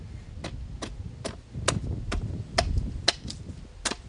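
Side axe chopping down a wooden trug handle blank held upright against a chopping block: a quick, even run of sharp chops, about two or three a second.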